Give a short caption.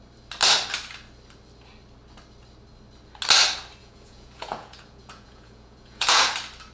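Manual staple gun firing staples into plywood, driving them along the epoxied scarf joint to hold it while the glue cures.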